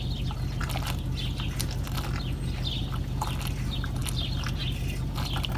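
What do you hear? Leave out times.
Small birds chirping in many short, high notes over a steady low hum, with cattle drinking at a water trough.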